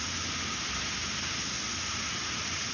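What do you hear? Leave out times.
Steady rushing hiss of a paint spray booth's air extraction, with a compressed-air spray gun spraying clear lacquer at times.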